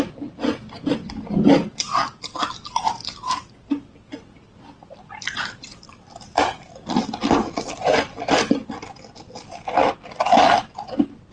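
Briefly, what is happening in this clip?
Close-miked chewing and crunching of green powder-dusted bars, in bursts of crackly bites and chews separated by brief pauses.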